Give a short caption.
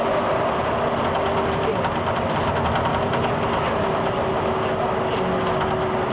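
Volvo Olympian double-decker bus running along the road, heard from inside: loud, steady engine and road noise.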